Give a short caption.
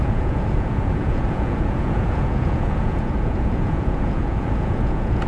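Steady low rumble of a truck's engine and road noise heard from inside the cab while cruising on a motorway.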